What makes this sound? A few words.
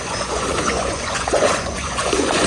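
water splashing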